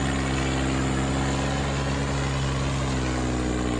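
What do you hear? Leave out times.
Swaraj 855 tractor's three-cylinder diesel engine working hard under heavy load as it hauls a loaded trolley, heavy enough to lift the tractor's front wheels. A steady low drone throughout.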